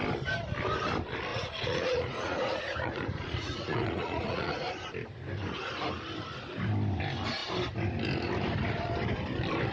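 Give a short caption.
Several young pigs in wooden pens squealing and grunting together, a dense, continuous din of overlapping calls.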